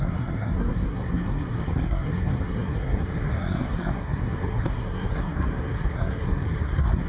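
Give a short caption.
Steady loud wind rush buffeting the microphone of a moving motor scooter, with the scooter's small engine running underneath.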